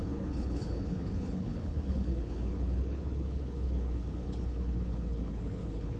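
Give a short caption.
Interior noise of a 2008 Orion VII compressed-natural-gas bus under way, its Cummins Westport ISL G six-cylinder engine and ZF six-speed automatic transmission heard from the rear of the cabin.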